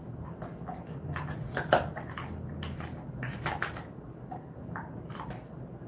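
Jindo-mix dog chewing a treat: two clusters of sharp crunches, about one and a half and three and a half seconds in, then a few lighter chews.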